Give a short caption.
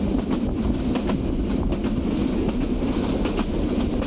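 Karotoa Express passenger train running, heard from aboard: a steady rumble of wheels on the rails.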